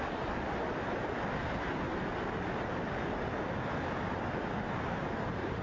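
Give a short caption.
Rushing air over a body-mounted camera's microphone during a base jump flight: a steady, loud wind roar throughout.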